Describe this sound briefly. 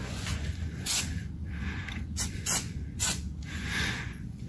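Aerosol can of Rust-Oleum spray paint hissing in many short bursts, with a few longer sprays, as paint is laid on in quick passes.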